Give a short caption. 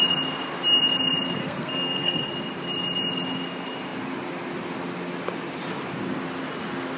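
Fleet H metro train standing at the platform, its onboard equipment humming steadily.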